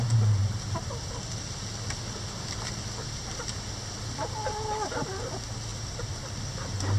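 Backyard hens clucking while pecking at a hanging cabbage, with one drawn-out call a little past halfway. A low hum is heard at the start and again near the end.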